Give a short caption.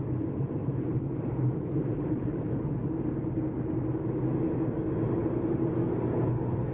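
A car driving on a winding road, heard from inside: steady engine hum and tyre noise.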